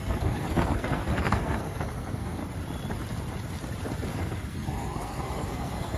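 Wind rushing and buffeting over the microphone of a moving motorbike, with the bike's engine running underneath; the rush swells about half a second in, then settles.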